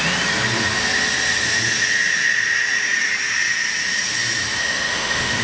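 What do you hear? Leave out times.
Tormach 770 CNC mill spindle running while drilling into an aluminium part, over a steady hiss of air from the mist coolant nozzle. The spindle's whine shifts to new pitches several times.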